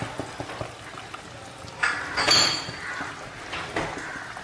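Mutton masala and water starting to boil in an open pressure cooker on a gas hob, bubbling steadily, with two brief clatters of metal cookware, one at the start and one about two seconds in.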